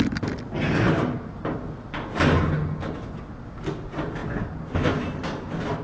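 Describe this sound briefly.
Sheet-metal service panel of an air conditioner condensing unit being handled and knocked into place: scraping and rustling with a few sharp metal knocks.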